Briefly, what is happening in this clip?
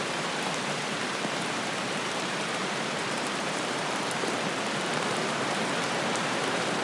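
Steady rain falling, an even hiss with a few sharper drops now and then.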